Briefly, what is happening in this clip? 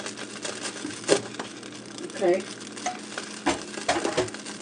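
Steady sizzling and crackling from a hot pot on the stove burner as handfuls of cooked, rinsed pasta are dropped in by hand.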